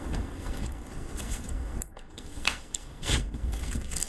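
Clear slime being folded and squeezed by hand around a block of white foam mixed with makeup, with a run of sharp crackling pops in the second half.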